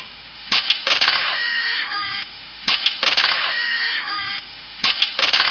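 Aluminium kick scooter and rider crashing onto concrete: a sharp clatter of impacts, then about a second of scraping. The same crash sound comes three times, about two seconds apart, each ending in an abrupt cut.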